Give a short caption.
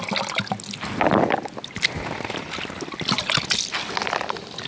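Hands sloshing wild mountain pistachios in a basin of water and scooping out dripping handfuls, the wet fruits dropping into a plastic basket.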